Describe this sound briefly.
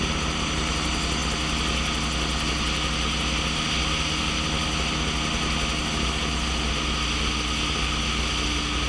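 Gyrocopter's engine and pusher propeller running steadily in flight, with wind noise on the outside-mounted microphone.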